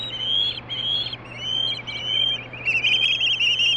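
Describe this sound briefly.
Young ospreys screaming on the nest: fast runs of shrill, rising whistled calls from several birds at once.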